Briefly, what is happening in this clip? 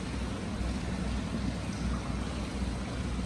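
Hot spring water spilling steadily from a stone inlet basin into an indoor bath, a continuous low rush of water from the free-flowing source.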